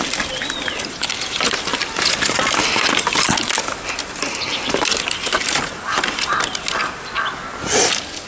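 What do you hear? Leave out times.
Dry sticks and split firewood knocking, clattering and snapping as they are picked up and stacked by hand.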